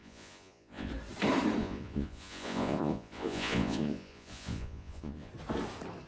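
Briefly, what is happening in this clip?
Broom sweeping dust and debris across a bare floor: a series of quiet, irregular strokes.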